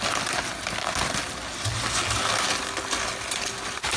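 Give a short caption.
Plastic packet of dried rice vermicelli crinkling and rustling as the brittle noodles are pulled out and dropped into a pot, with many scattered sharp crackles and clicks.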